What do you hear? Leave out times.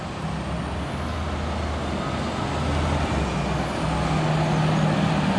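City bus driving past.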